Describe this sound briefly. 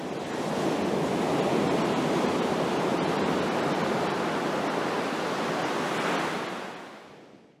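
Ocean waves crashing.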